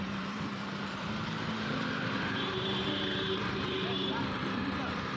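Steady rushing noise of a bicycle ride through street traffic, with a motor vehicle's engine hum running underneath and shifting in pitch.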